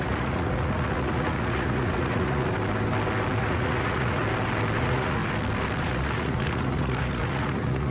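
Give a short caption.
Yamaha Vega underbone motorcycle's small single-cylinder four-stroke engine running at a steady cruise, heard from the rider's seat with heavy wind rush on the microphone.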